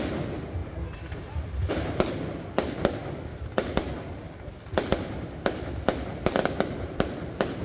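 Aerial fireworks going off: a quick, uneven run of sharp bangs from shells bursting, some in close pairs.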